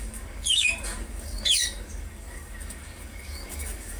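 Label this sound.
budgerigar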